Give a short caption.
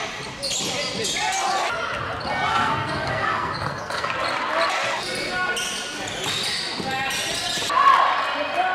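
Basketball game in a gym: a ball bouncing on the court amid a steady din of voices from the crowd and players.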